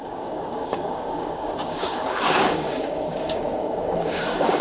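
Rustling and scraping of a body-worn camera rubbing against clothing as the wearer shifts in a car seat, with a swell of rustle about halfway through and a few light clicks.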